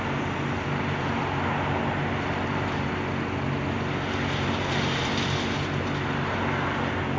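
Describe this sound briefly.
Hydraulic excavator's diesel engine running steadily under load, with scraping of broken concrete and steel rebar that comes and goes several times as the bridge deck is torn apart.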